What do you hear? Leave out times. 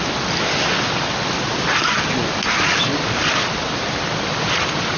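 Metal poles of a DOD (Doppelganger) camp cot clinking and knocking together, with the nylon cot bed rustling as a pole is fed into its sleeve. The clinks come in irregular clusters.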